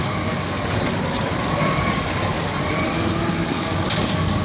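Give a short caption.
Factory Cat TR industrial ride-on sweeper running as it sweeps, a steady machine noise with faint wavering tones.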